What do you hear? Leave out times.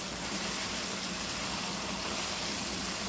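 Okra with onion and tomato frying in a wok, a steady sizzle as a spatula stirs the dry spices through.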